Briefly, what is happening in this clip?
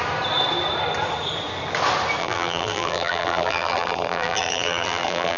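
Badminton rally in a large echoing hall.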